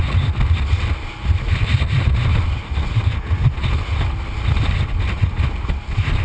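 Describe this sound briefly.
Rigid inflatable boat running at speed: a steady low rumble of engine, hull and rushing water, buffeted by wind on a microphone inside a waterproof camera housing.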